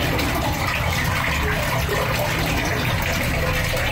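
Water running steadily, with a constant rushing and splashing.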